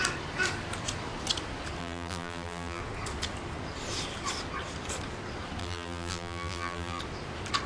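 Two people eating from porcelain bowls: chopsticks clicking against the bowls, with chewing and slurping. Short animal calls sound in the background.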